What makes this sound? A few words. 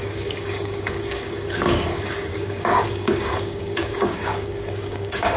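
stirring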